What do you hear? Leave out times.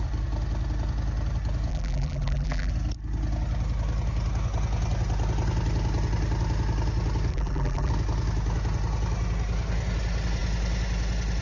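Harley-Davidson Road Glide's V-twin engine idling steadily.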